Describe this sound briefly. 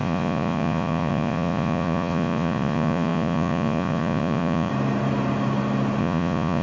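Steady mechanical hum made of several unchanging tones.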